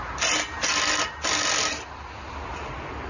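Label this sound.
cordless drill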